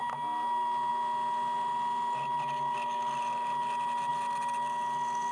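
Bandsaw running with its blade cutting through a wooden block: a steady motor whine with a haze of sawing noise over it. It starts abruptly just after the start and cuts off suddenly near the end.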